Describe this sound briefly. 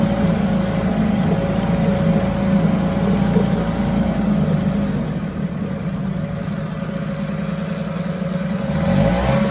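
1974 Mercury 4 hp single-cylinder two-stroke outboard running steadily in a test barrel of water.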